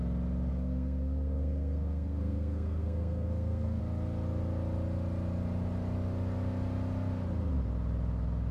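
2000 Chevrolet Silverado's 4.8-litre Vortec V8 running through headers with the mufflers deleted, pulling under light throttle. The exhaust note climbs slowly in pitch for about eight seconds, then drops sharply at an upshift and carries on steady.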